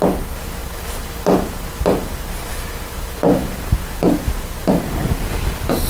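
About seven faint, sharp taps on an interactive touchscreen board at irregular intervals, as toolbar buttons and a colour are selected, over a low room hum.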